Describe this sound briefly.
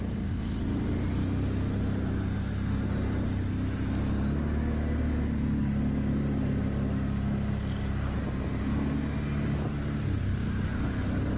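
Kawasaki KVF 750 Brute Force ATV's V-twin engine running under way, its revs rising and falling with the throttle.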